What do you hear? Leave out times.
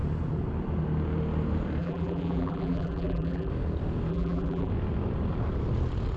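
Small motorcycle's engine running on the move, its note shifting up and down with the throttle, over road and wind noise.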